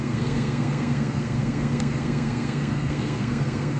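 A steady low mechanical hum, with one faint click about halfway through.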